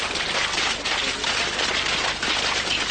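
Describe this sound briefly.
A group of people running through dry brush and undergrowth: a dense, continuous rustling and crackling of feet and bodies pushing through dry vegetation.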